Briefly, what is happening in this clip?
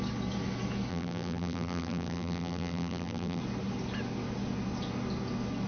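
Reef aquarium equipment running: a steady low pump hum, with water trickling and dripping from the hang-on-back refugium and skimmer.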